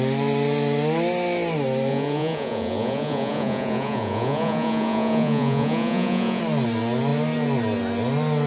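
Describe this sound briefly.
Petrol chainsaw cutting through the thick trunk of a fallen tree, its engine pitch rising and falling over and over as the chain bites into the wood.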